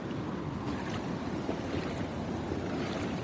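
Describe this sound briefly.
Steady rushing noise of river water, with a few faint scattered clicks.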